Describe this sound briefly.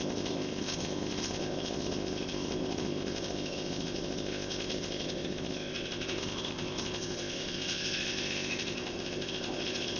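Chainsaw bucking a tree stem into firewood.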